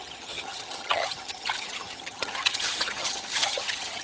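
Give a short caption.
Bulldogs wading and splashing through a shallow muddy puddle.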